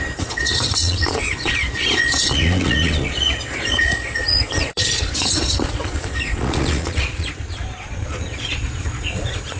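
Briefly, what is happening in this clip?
Holstein-Friesian dairy cows.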